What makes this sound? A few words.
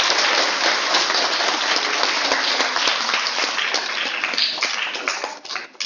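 applause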